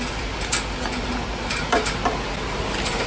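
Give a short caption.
Stainless-steel chopsticks clicking and scraping against a bowl as noodles and jajang sauce are mixed, scattered sharp clicks over a steady background hiss.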